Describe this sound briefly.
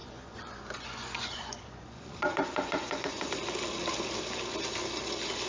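Thick tomato stew with chicken broth simmering in a pot, bubbling steadily.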